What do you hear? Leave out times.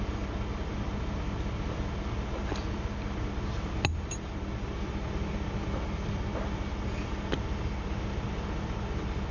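Skid steer engine running steadily while powering the concrete pump's hydraulics, with a few sharp metal clinks and knocks as the pump line is connected.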